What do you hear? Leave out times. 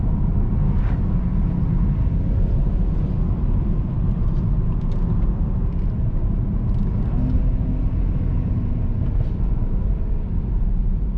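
A straight-piped BMW 335i's 3.0-litre twin-turbo straight-six drones steadily under way, over a dense rumble of road and tyre noise, with its pitch drifting only gently.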